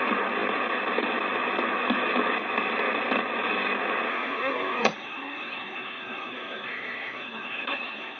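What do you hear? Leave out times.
President Adams AM/SSB CB transceiver receiving on the 11 m band: steady hiss and static from its speaker with faint distant voices under the noise.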